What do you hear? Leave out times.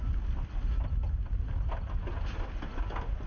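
Steady low rumble of heavy diesel machinery, a dump truck and a wheel loader, with wind buffeting the microphone.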